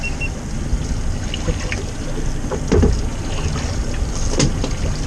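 Two knocks on a small boat's deck about a second and a half apart, the first a dull thud, over steady low water and wind noise, as a freshly caught yellowtail is being dispatched.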